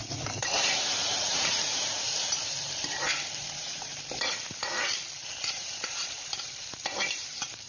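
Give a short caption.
Hot oil tempering of mustard seeds and curry leaves sizzling as it is tipped into a pot of moong dal and chayote kootu.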